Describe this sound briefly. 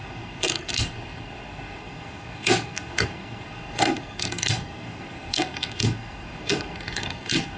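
Small nickel-plated magnet balls clicking as they snap onto one another.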